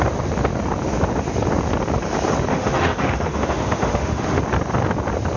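Ocean waves surging and crashing against rock ledges, white water churning through a narrow gully, with heavy wind buffeting the microphone. A bigger surge comes in about halfway through.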